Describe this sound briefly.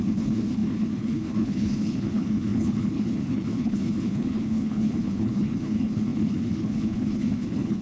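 Steady low drone of an airliner's engines and cabin noise heard from inside the cabin while the aircraft taxis, the engines near idle with no change in power.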